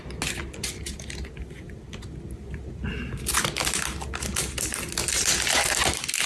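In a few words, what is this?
booster pack wrapper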